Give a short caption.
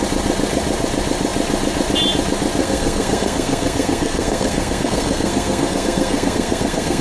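Car engine idling with an even, steady pulse, heard from inside the cabin of a car stopped in traffic.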